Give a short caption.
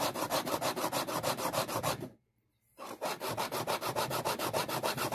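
Flush-cut fret file rasping rapidly back and forth across the ends of hard EVO gold fret wire along a guitar fretboard edge, filing them flush.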